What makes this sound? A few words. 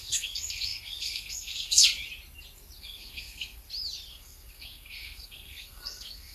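sparrow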